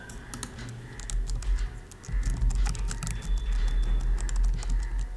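Typing on a computer keyboard: quick, irregular key clicks, with a low rumble underneath.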